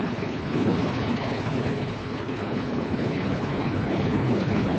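Fishing charter boat's engine running steadily, with water washing along the hull and wind on the microphone.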